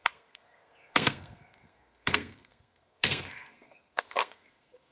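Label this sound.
knife chopping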